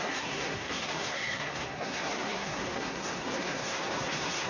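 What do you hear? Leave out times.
Empty covered hopper cars of a freight train rolling past close by: steady wheel-on-rail rumble with the clickety-clack of wheels over rail joints, and brief high wheel squeals here and there.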